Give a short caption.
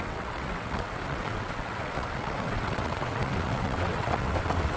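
Road and wind noise inside a moving car.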